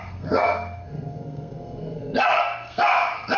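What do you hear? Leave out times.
Shih Tzu barking.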